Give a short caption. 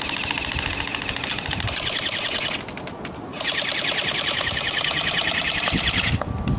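Airsoft guns from an M249-versus-M4 skirmish firing repeated full-auto bursts: rapid, evenly spaced shots in about eight runs.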